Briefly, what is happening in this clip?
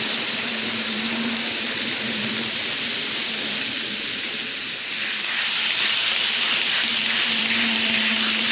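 N gauge model trains running on track.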